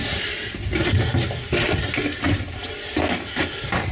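Footsteps crunching on the rocky floor of a mine tunnel at a steady walking pace, roughly three steps every two seconds, over a faint hiss.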